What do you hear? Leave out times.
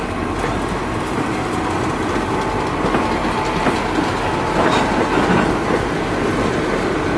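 A slow-moving rail work train of tank cars and a track machine, powered by a GP40FH-2 diesel locomotive, rolling past close by, its wheels clicking over the rail joints.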